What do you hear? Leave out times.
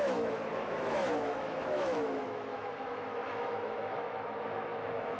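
NASCAR stock-car V8s running laps: a steady engine drone with a series of pass-bys.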